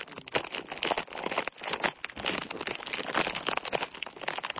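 Plastic bag crinkling and rustling as it is handled close to the microphone, a rapid irregular crackle.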